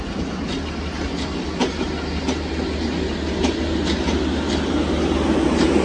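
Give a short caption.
Broad-gauge passenger coaches rolling past on jointed track, their wheels clicking over the rail joints over a steady rumble.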